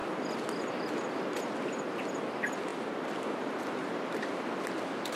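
Footsteps of a walker on a concrete path: scattered light clicks, a little stronger in the second half, over a faint steady outdoor hiss. A small bird chirps in a quick repeated series, about three or four notes a second, through the first half.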